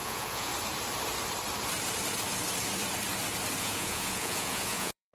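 Very heavy rain pouring down on corrugated metal shelter roofs and the flooded street, a loud steady hiss that cuts off suddenly near the end. Just after, a steady high test-pattern beep tone starts.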